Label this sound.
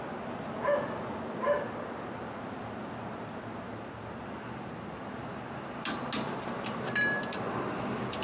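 torque wrench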